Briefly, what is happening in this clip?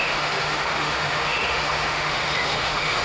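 River water rushing steadily.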